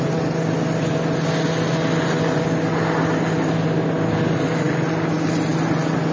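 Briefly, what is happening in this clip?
A machine motor running steadily.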